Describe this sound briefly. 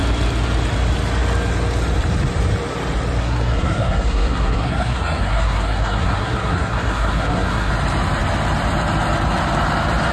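Heavy diesel engine of a Kenworth W900L semi truck pulling out.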